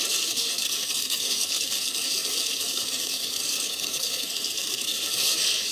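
Alcohol-fueled dragster engine running, a loud steady rushing noise with little low rumble.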